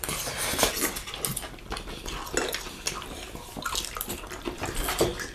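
Close-up eating sounds: soft, irregular wet smacks and clicks of chewing as two people eat pork chop, apple and vegetables.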